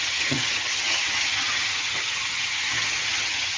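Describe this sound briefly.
Boiled rice sizzling in hot sugar syrup and oil in a frying pan, the sizzle slowly fading.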